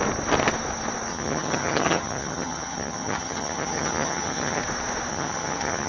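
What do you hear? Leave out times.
Wind rushing over the microphone of a camera riding on a Gotway MSuper2 electric unicycle as it rolls along the road, mixed with road noise.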